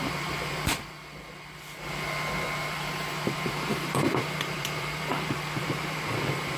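Hard plastic handling: one sharp click about a second in, then a quick cluster of small clicks and taps around four seconds in, as a 3D-printed lithophane is set against its stand and a flashlight is brought in and switched on behind it. A steady low hum runs underneath.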